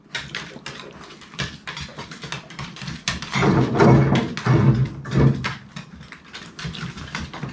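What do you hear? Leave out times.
Maltese dogs romping excitedly in a wire playpen on a wooden floor, their claws clicking and scrabbling many times.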